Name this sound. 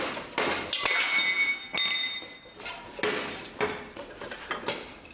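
spring compressor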